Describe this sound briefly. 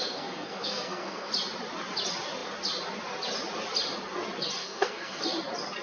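Red-whiskered bulbul calling.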